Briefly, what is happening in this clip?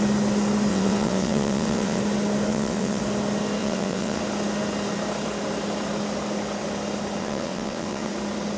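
Heavy diesel road-construction machinery running with a steady droning hum.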